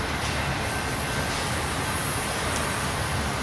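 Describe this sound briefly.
BNSF intermodal train's trailer-carrying flatcars rolling steadily past: a continuous low rumble and clatter of steel wheels on rail.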